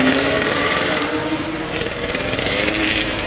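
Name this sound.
motorcycle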